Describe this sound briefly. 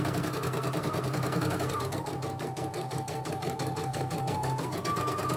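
CNY E900 embroidery machine stitching.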